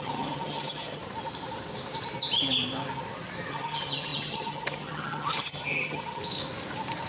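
Forest ambience: insects keep up a steady high drone and a faint rapid pulsing. Birds give short high chirps over it, the loudest a little before five and a half seconds in.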